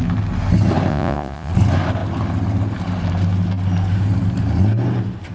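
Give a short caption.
1968 Plymouth Fury III engine running at idle through a new custom exhaust.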